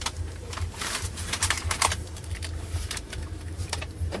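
Handling noise inside a truck cab: irregular light clicks and taps over a low steady hum.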